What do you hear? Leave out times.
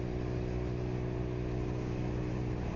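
A CVT scooter's single-cylinder engine through an aftermarket DSM exhaust, pulling under throttle and holding steady revs.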